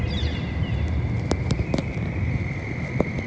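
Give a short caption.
Outdoor nature ambience: insects keep up a steady, high, unbroken drone.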